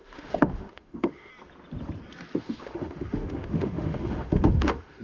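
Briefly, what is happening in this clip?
Kayak paddle strokes through still, shallow water: blades dipping and splashing with trickling drips, and scattered sharp knocks and clicks.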